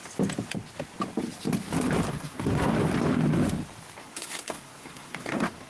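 Irregular knocks and bumps of a landing net and gear against the boat's side as a hooked carp is played up to the net, with a louder rough scraping stretch between about one and a half and three and a half seconds in.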